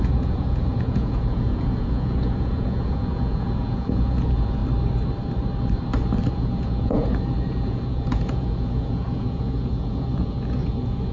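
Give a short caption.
A diamond painting drill pen tapping resin drills onto the adhesive canvas: a few scattered small clicks.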